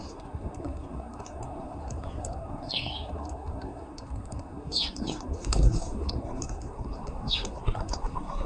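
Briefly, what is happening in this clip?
Wild birds chirping and calling, many short high calls overlapping.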